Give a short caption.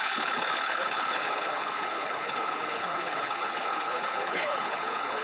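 Sound-fitted model Class 37 diesel locomotive playing its engine sound through a small on-board speaker.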